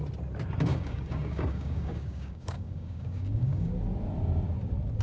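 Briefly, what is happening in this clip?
Toyota Tundra pickup's engine rumbling, heard from inside the cab while driving across rough snowy ground.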